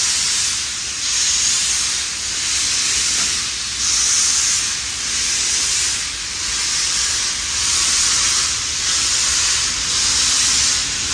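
Steam exhaust chuffing from the Garratt steam locomotive 6029 as it pulls its train away, a hissing beat about once a second, over the low rumble of the carriages rolling past.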